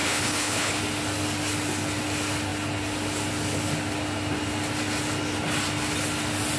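Steady machine hum: a running motor with an even hiss and a constant low tone.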